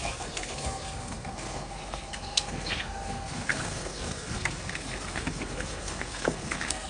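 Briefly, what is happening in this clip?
Eurasian tree sparrows feeding on a wooden feeder table.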